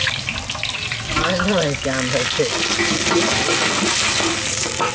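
Hot oil sizzling in a large iron wok as deep-fried whole broiler chickens are lifted out with a perforated metal skimmer, with a few sharp scrapes and clinks of the skimmer.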